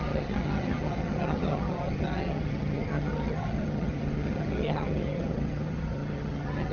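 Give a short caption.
A small engine runs steadily, a constant low drone, under several people talking.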